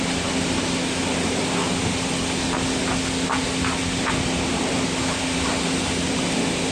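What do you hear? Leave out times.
Self-service car wash foam brush running, with a steady hiss and hum of the bay's pressurised foam feed as the brush scrubs a car's body.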